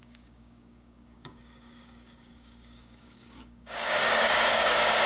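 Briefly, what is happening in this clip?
Hair dryer blowing a steady stream of air onto a freshly applied water-putty patch to dry and harden it.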